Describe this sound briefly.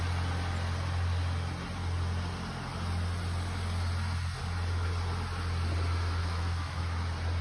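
Irish Rail 29000 class diesel multiple unit (units 29425 and 29104) moving along the platform, its diesel engines giving a steady low drone over wheel and rail noise, with wind on the microphone.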